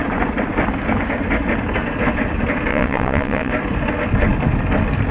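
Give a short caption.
Snow crunching under boots and the wheels of a snowblower being pushed by hand, its engine stopped because it ran out of gas; a dense run of irregular crunches.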